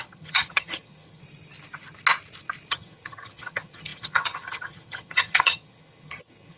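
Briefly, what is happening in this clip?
Metal spoon stirring and scraping a thick mayonnaise-and-grated-vegetable mixture in a ceramic bowl, with irregular clinks and scrapes against the bowl.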